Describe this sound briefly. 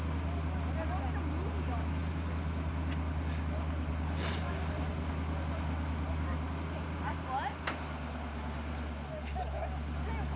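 Tow truck's engine running steadily, a low even hum, with people talking in the background.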